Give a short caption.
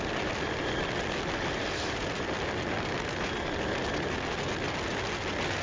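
Yamaha RXZ single-cylinder two-stroke motorcycle running at a steady cruise, heard from the rider's position with wind rushing over the microphone.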